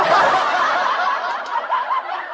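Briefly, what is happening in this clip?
Laughter.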